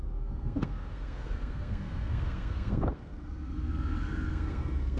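Vehicle on the move, heard from on board: steady engine and road rumble, with a knock about three seconds in and a faint rising whine after it as it picks up speed.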